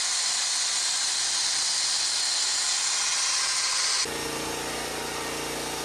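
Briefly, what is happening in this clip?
A band sawmill running with a steady, loud hiss of the blade.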